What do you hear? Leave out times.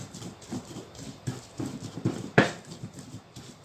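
Stone pestle grinding and pounding in a stone mortar (Indonesian cobek and ulekan), crushing chillies, garlic and candlenuts into a spice paste. Irregular sharp stone-on-stone knocks over a rough grinding scrape, with a few louder knocks.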